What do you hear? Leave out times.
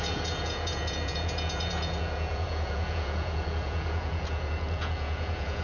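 Safetran mechanical crossing bells ringing rapidly as a freight train rolls over the crossing.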